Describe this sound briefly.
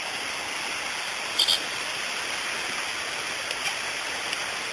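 Steady rushing hiss of the Mannu river in full flood, fast high water running in its channel.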